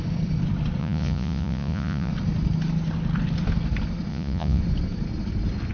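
Small engine running steadily at a low pitch, with scattered knocks and clicks. A faint high whine stops near the end.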